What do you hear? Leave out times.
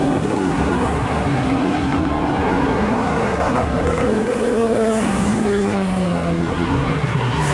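Several small compact-car dirt-track racers running together, their engines overlapping at different pitches that rise and fall as they accelerate and lift through the turns.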